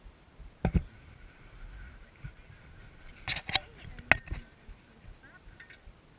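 Several sharp knocks and clicks right at the action camera, from something touching the camera or the surface it is fixed to: one about half a second in, then a quick cluster a little past the middle, which is the loudest. A low wind rumble on the microphone runs underneath.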